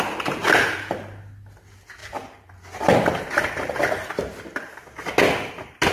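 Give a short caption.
Knocks and clatter of a white slatted folding table being turned over and opened out, its frame and top bumping and scraping. The impacts are scattered.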